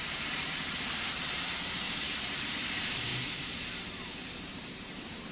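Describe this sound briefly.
Tormach 770M CNC mill taking a light finishing pass with a large chamfer mill on copper workpieces, under a steady hiss from the nozzle blowing at the cutter.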